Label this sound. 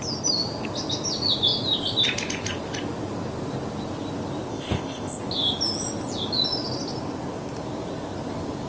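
songbird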